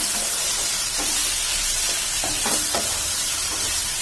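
Chopped tomatoes, peas and onion sizzling in hot oil in a non-stick pan over high flame while a spatula stirs them, knocking against the pan several times, three knocks in quick succession a little past the middle.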